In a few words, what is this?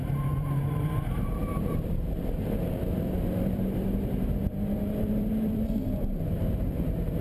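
car engine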